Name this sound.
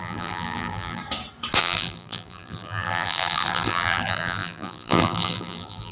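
axe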